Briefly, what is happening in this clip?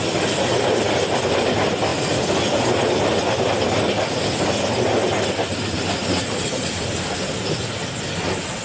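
Passenger train coaches rolling past at close range, steel wheels clattering over the rail joints.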